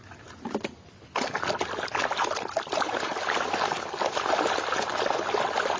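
A hand swishing and scrubbing a plastic toy vehicle in a tub of muddy, foamy water: continuous splashing and sloshing that starts about one and a half seconds in and runs on steadily.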